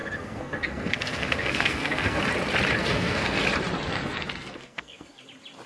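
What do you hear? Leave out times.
Maruti Gypsy driving past on a wet, muddy dirt track: engine and tyre noise swell as it passes close.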